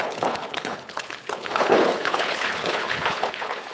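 Rockfall: loose rocks clattering and cracking as they tumble down a rock cliff face, a dense run of knocks and crashes, loudest about two seconds in.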